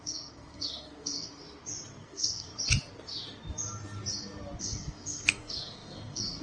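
A small bird chirping in a steady series of short, high, falling notes, about two a second. Two sharp clicks cut in, the louder about three seconds in and another about five and a half seconds in.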